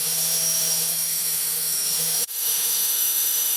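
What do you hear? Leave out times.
Electric angle grinder cutting and grinding a thin steel knife blank: a steady motor whine under a harsh, high hiss.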